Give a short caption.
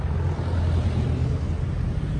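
Street traffic on a narrow town road: cars and motorbikes passing, heard as a steady low rumble.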